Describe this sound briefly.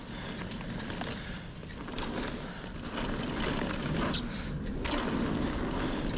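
Mountain bike riding along a dirt trail: tyre and wind noise builds as it picks up speed and stays loud.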